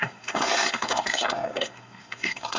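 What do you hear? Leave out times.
Magnetic stirrer spinning a stir bar in a glass measuring cup of isopropyl alcohol and copper sulfate powder: the bar rattles and clinks against the glass in irregular clicks.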